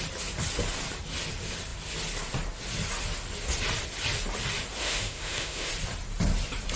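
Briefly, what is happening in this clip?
Repeated short rubbing strokes on a wooden floor as it is cleaned by hand.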